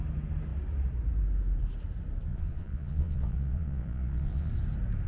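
Steady low rumble of street traffic, with a brief high-pitched sound about four seconds in.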